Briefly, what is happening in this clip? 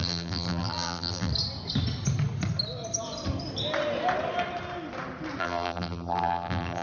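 Game sound from an indoor basketball court: a basketball bouncing on the hardwood floor among indistinct shouts and chatter from players and spectators, echoing in a large gym.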